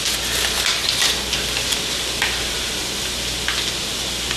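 Food frying in a pan on the stove: a steady sizzling hiss with a few scattered pops and crackles.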